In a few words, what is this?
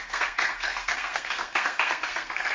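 applause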